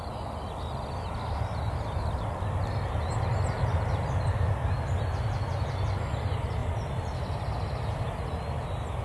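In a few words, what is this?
jet aircraft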